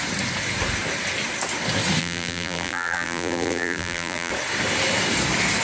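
A bird gives one short, harsh call about two and a half seconds in, over a faint, steady background hiss.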